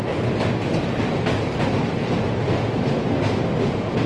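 Passenger train's wheels clattering over the rails of a steel truss bridge, a loud steady rumble with a run of regular clicks from the rail joints, heard from an open coach doorway.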